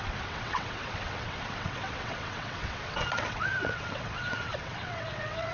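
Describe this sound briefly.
A few sharp clinks and knocks of a metal ladle and aluminium cooking pot over a steady background hiss.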